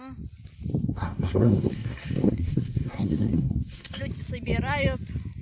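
Mostly speech: indistinct voices talking in short phrases, over a steady low rumble on the phone's microphone.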